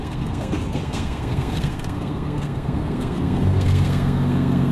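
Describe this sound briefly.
Cummins ISM inline-six diesel engine of a 2011 Motor Coach Industries D4505 coach running, its pitch and loudness shifting several times with load. A few brief sharp noises cut through it.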